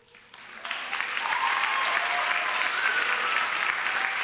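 Audience applauding, starting quietly and swelling to full, steady clapping within the first second.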